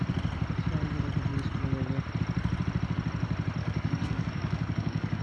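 Motorcycle engine idling steadily, its exhaust beats coming fast and even.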